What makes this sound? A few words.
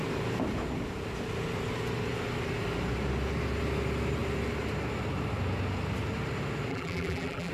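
engine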